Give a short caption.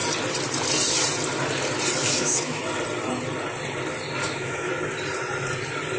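Pot of spiced water boiling steadily on a gas burner.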